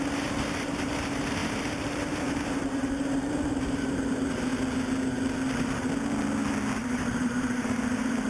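NL-650 quadcopter's electric motors and propellers humming steadily, heard from its onboard camera with rushing wind and prop-wash noise. The motor pitch drops slightly about five and a half to six and a half seconds in as the throttle changes.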